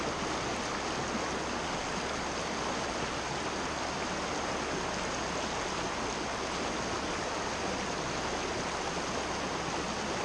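Rocky stream running over stones in small rapids: a steady, unbroken rush of water.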